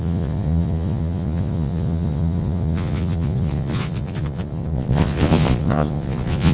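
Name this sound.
rustling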